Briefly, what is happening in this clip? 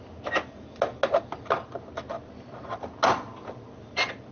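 Irregular plastic clicks and clacks of rocker switches being pushed and snapped into rectangular cut-outs in a plastic project box, some louder than others.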